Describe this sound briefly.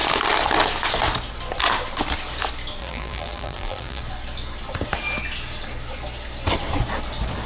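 Handling noise from kitchen utensils and bowls.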